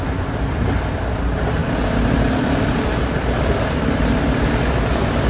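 Mercedes-Benz Atego 1524 skip-loader truck's diesel engine running steadily at low speed as it drives slowly along a dirt track, heard at a distance as a low rumble.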